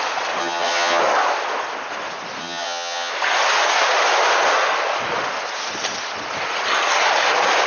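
Waves breaking and washing up the beach, rising and falling in surges: a small one about a second in, a bigger one about halfway through, and another building near the end.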